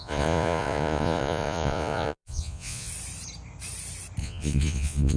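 Aerosol spray-paint can hissing in several bursts as paint goes onto a steel crossmember brace. A string of irregular clicks and knocks follows near the end.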